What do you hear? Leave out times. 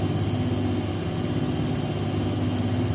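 Washing machine in its spin cycle, the drum turning at a steady speed: a low hum and whir that pulses regularly, with a thin steady high whine above it.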